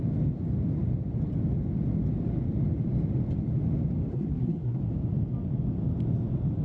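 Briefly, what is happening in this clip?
Steady low rumble of an Airbus A330-300 in flight heard inside the passenger cabin: engine noise and airflow over the fuselage, even and unbroken.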